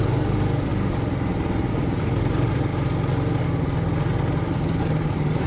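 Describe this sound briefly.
Single-cylinder four-stroke engine of a Trailmaster Hurricane 200X mini bike running steadily, its pitch wavering slightly.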